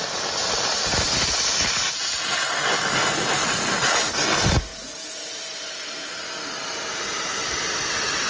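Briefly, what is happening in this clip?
Hynade CUT60DN plasma cutter on a CNC table: first a steady machine hum with a short motor whine as the torch is positioned.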